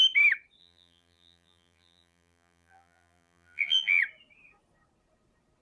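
Sooty-headed bulbul (kutilang) calling. It gives two short phrases of a few loud whistled notes, one right at the start and another about four seconds later.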